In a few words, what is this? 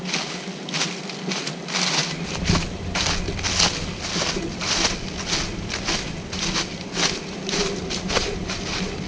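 footsteps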